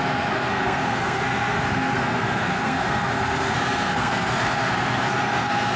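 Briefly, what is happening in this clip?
A Claas Lexion combine harvester running steadily as it cuts winter barley, its engine and threshing machinery humming. It grows steadily louder as it comes closer.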